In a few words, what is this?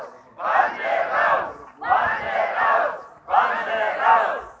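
crowd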